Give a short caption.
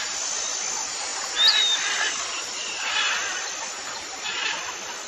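Several wild birds chirping and singing, with short chirps, quick trills and brief rising and falling whistled notes coming at irregular intervals over a faint hiss.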